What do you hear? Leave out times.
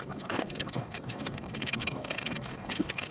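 Hand tools at work on an MGB engine's manifold and cylinder-head fittings: irregular metallic clicks, ratcheting and clatter, with a few sharper knocks.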